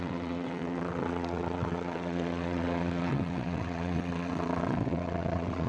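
Helicopter coming in to land, a steady rotor and engine noise with a low hum, growing slightly louder as it descends toward the pad.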